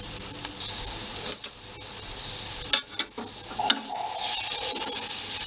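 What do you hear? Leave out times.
Diced pineapple and sugar sizzling in a metal kadhai while a wooden spatula stirs and scrapes through it.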